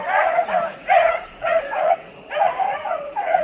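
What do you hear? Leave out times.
A pack of beagles baying in full cry, many voices overlapping without a break: hounds on the trail of a running rabbit.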